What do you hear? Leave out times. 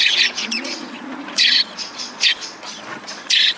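Songbirds chirping.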